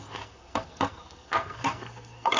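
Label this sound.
knocking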